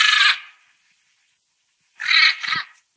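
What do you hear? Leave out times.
An animal calling.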